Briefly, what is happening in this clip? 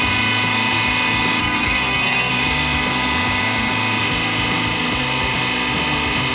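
Hydraulic press's pump and motor running with a steady hum as the ram descends.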